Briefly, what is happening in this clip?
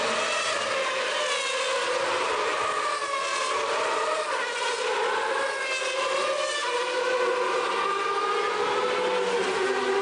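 Several 2013 Formula 1 cars with 2.4-litre naturally aspirated V8 engines racing past one after another. Their overlapping high-pitched engine notes rise and fall continuously as the cars pass and change gear.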